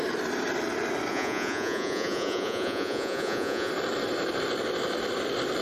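Steady, even rushing noise from a Newmac wood furnace burning with its firebox door open, freshly fed fuel catching.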